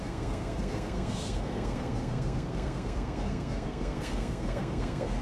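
Old Tatra tram running, heard from inside the passenger saloon: a steady, loud rumble of wheels on the rails and the car body, with one sharp click about two-thirds of the way through.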